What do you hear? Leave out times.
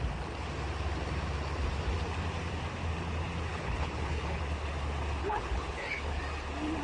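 Creek water running steadily.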